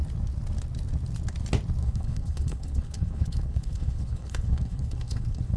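Wood fire crackling in a fireplace: irregular sharp pops and snaps over a steady low rumble, with one louder pop a little under two seconds in.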